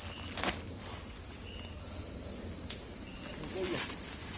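Steady high-pitched chorus of night insects, crickets among them, shrilling in the forest. Two sharp clicks cut in, about half a second in and again about three seconds in.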